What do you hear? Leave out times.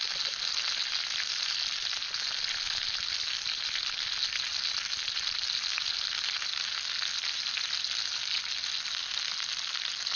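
Trout fillets frying in butter in a pan: a steady sizzle with many small crackles.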